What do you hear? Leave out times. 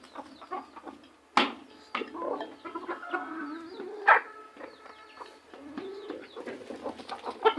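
A flock of domestic chickens clucking and calling, with quick runs of repeated clucks.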